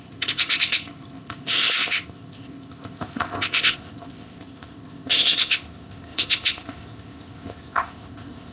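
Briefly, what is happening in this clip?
Two-month-old Senegal parrot chick giving short begging calls as it is hand-fed formula from a pipette.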